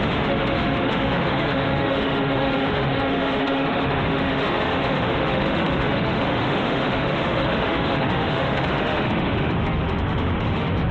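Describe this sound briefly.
Motor and propeller of a radio-controlled model Sopwith Camel in flight, heard loud from a camera on board, with heavy wind rush on the microphone.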